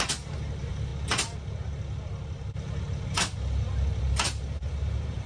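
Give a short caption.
Pneumatic nail gun firing nails overhead into pine tongue-and-groove ceiling boards.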